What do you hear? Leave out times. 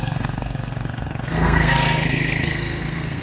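Motorcycle engine running steadily.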